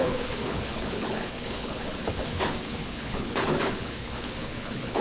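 Metal ladle scraping and knocking in a plastic tub of thick chili sauce while scooping: a sharp scrape right at the start, then a few more over the following seconds.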